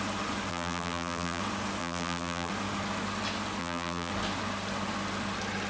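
Chicken pieces and teriyaki sauce sizzling in a frying pan: a steady hiss with a few faint pops, over a constant low hum.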